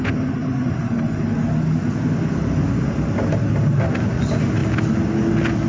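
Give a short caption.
NefAZ 5299 city bus under way, heard from inside: its engine note climbs, drops back and climbs again as the bus gathers speed, over a hiss of tyres on a wet road.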